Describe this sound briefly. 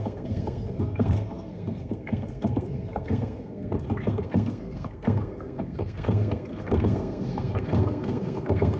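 Melitta Optima Timer drip filter coffee maker brewing: irregular gurgling and popping as its heater pushes boiling water up to the filter, over a low hum.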